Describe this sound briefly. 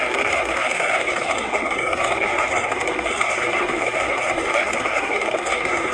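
Downed power line shorting out: electrical arcing with a steady, crackling buzz.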